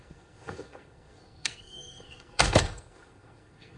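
A door opening: a sharp latch click, a brief high squeak, then a heavier thud about a second later.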